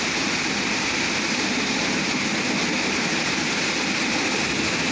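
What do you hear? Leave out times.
Steady background noise, an even hiss with no distinct events.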